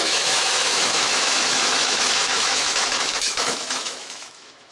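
A large load of M&M candies spills out of a wall cabinet and clatters onto the sink and countertop. It is a sudden loud shower of hard candy that starts within half a second, stays loud for about three seconds, then dies away over the next two.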